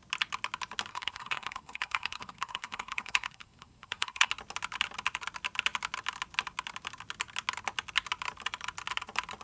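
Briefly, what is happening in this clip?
Typing on a TM680 hot-swap mechanical keyboard fitted with lubed Gateron milky yellow linear switches.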